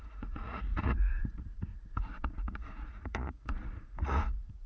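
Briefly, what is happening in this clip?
Knocks, scrapes and clatters as a fallen Honda CBF150 motorcycle is heaved upright out of the mud.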